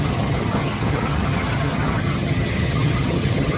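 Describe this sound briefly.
Shower running: a steady hiss of falling water.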